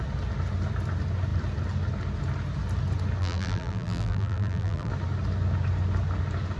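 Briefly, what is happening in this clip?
Large stainless steel stockpot of water at a rolling boil on an electric stove: a steady low rumble with bubbling.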